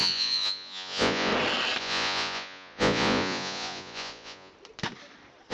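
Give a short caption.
Aerial fireworks going off.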